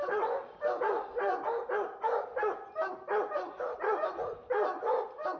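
Several hunting hounds baying at the foot of a tree, with rapid, overlapping barks several times a second: the bay of hounds that have a mountain lion treed.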